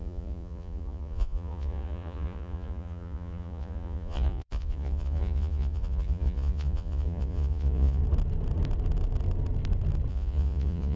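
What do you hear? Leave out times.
Steady low rumble of a car driving, road and engine noise picked up by a dash camera.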